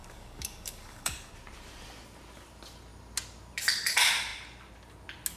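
Scattered metal clicks and clinks as a ground cable's terminal and hand tools are worked onto an alternator mounting stud, with a brief scrape about three and a half seconds in.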